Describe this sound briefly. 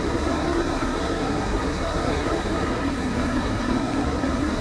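Honda CRF250L's single-cylinder four-stroke engine with a modified exhaust running steadily at cruising speed, with wind rumble.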